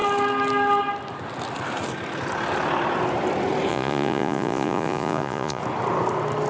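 A vehicle horn honks in one steady tone for just over a second, then honks again briefly near the end. Motorbike and street-traffic noise runs underneath, heard from the back of a moving motorbike.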